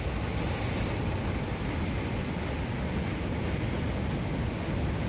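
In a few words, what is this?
ocean surf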